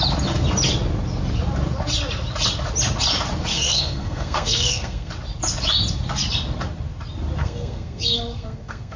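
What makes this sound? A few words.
sparrow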